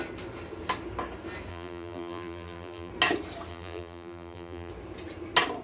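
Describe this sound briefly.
Wooden spatula stirring biryani rice and potatoes in an aluminium cooking pot, with a few sharp knocks of the spatula against the pot.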